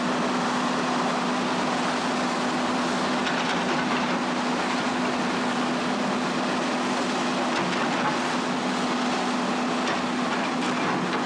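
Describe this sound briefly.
Diesel engines of a John Deere crawler dozer and excavator running while working, a loud steady machine drone that changes abruptly a few times.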